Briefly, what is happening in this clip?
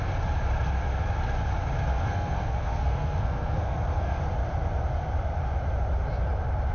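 Steady low rumble with a hiss above it, the running noise of a moving vehicle, holding level throughout.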